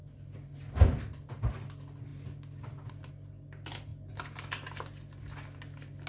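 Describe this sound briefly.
Kitchen handling sounds: a few knocks and thuds.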